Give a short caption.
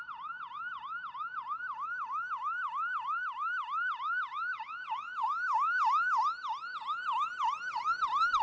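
Police siren in a fast yelp.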